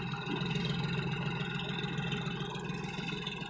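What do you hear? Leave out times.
John Deere 5105 tractor's three-cylinder diesel idling.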